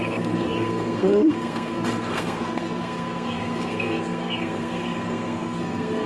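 Small birds chirping in the background, short high chirps scattered throughout, with one brief voiced sound rising in pitch about one and a half seconds in.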